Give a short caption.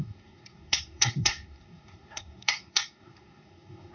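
Small hard plastic model-train parts being handled and pulled apart: scattered sharp clicks and taps.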